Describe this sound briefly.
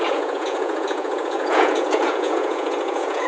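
Diesel tractor engine running steadily with a fast, even clatter. A few sharper knocks come through.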